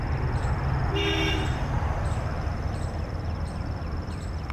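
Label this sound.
insects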